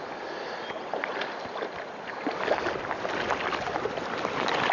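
Water splashing as a hooked trout thrashes at the surface in a shallow stream, over the steady rush of the current; the splashes come irregularly and grow busier and louder from about halfway through.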